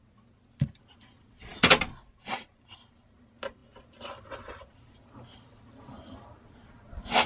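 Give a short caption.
Small tools and wood pieces handled on a workbench: scattered clicks, clinks and knocks as they are picked up and set down.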